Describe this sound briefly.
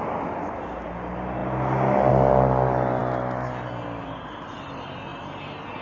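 Street traffic passing.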